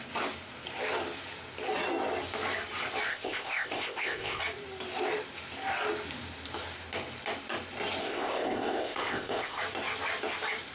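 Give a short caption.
A metal spatula stirring and scraping a thick mixture of reduced milk and khoa around a nonstick pan, with frequent clicks of the spatula against the pan and a steady sizzle as the mixture cooks down towards a dry sandesh dough.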